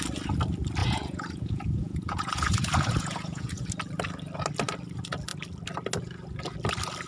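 Water splashing, dripping and trickling in a fish-cage net as fish are picked out of it by hand, over a low, unsteady rumble. Two sharp knocks come in the second half.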